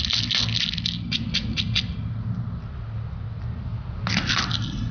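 Cats crunching dry kibble: a quick run of crisp crunches for the first two seconds, a lull, then another short cluster near the end.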